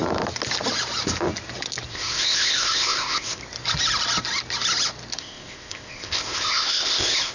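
Spinning fishing reel being cranked in short bursts as a lure is retrieved, a whirring that starts and stops several times.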